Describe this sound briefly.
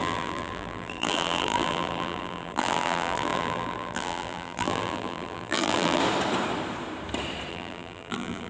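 Badminton rally.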